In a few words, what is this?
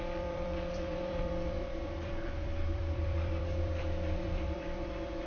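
hum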